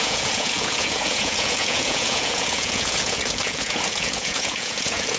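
A flock of domestic ducks scrambling and beating their wings, a continuous rustling flutter with many small clicks and no quacking.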